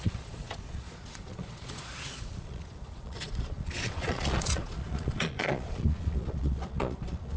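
Scattered plastic clicks and knocks as a van's fender liner and mud flap are pushed up and over a bracket in the wheel well by hand, the sharpest pair about five and a half seconds in, over a low rumble.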